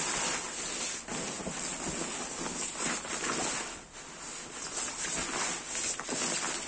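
Rustling and scrunching of a down sleeping bag's thin 20D polyester shell as it is stuffed by hand into its compression sack, a continuous run of crinkly fabric swishes with a short lull a little past halfway.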